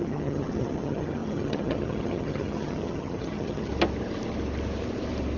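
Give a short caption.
Sailboat's Yanmar inboard diesel running steadily under way, a low even throb beneath water rushing along the hull and wind on the microphone.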